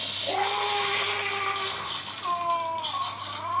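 An infant crying in two drawn-out wails, a steadier one starting about half a second in and a higher, wavering one in the second half, over a rattling shaking sound.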